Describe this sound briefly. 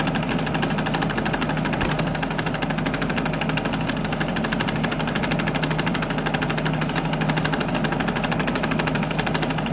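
Film projector running: a steady rapid mechanical clatter over a constant hum.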